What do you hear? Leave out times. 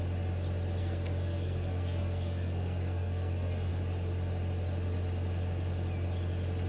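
Steady low engine drone that does not change in pitch or level, with faint bird chirps above it.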